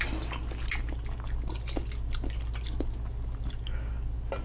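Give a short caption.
A person eating a bowl of noodles close to the microphone.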